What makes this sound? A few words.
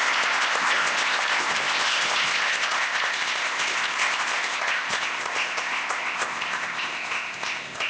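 audience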